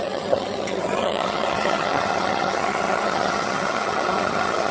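Handheld gas torch on a disposable fuel cylinder burning with a steady hiss. One sharp click about half a second in.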